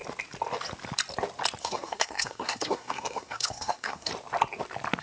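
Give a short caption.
Close-miked chewing and biting of ripe jackfruit, a steady run of wet, sticky smacks and crackles with a few louder bites along the way.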